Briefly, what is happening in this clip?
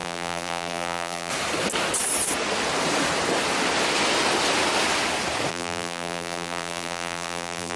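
Small waves breaking and washing up a sandy beach.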